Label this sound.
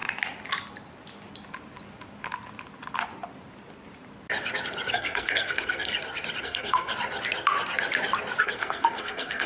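stirring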